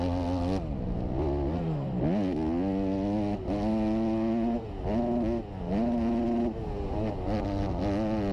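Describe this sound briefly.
Motocross bike engine heard close up from a camera mounted on the bike, revving up and dropping back over and over as the rider accelerates, shifts and rolls off through the corners and jumps.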